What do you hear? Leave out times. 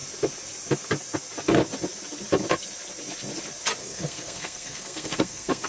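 Gyoza sizzling and hissing in a hot frying pan, with many scattered pops and crackles.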